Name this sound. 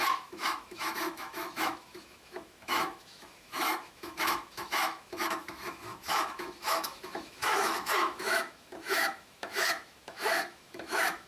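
file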